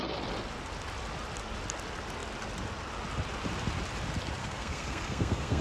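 Heavy rain falling steadily, heard from inside a car, with louder irregular low rumbling near the end.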